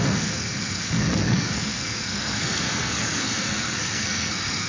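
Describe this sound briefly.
Jet dragster's jet engine running in place with a steady high whine.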